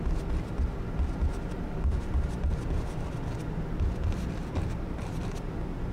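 Paintbrush dabbing and stroking oil paint onto a stretched canvas on an easel: a run of soft, irregular taps with faint scratchy brush strokes.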